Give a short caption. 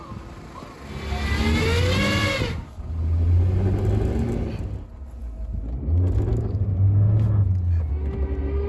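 Car engine revved up and down repeatedly while the car sits stuck in mud.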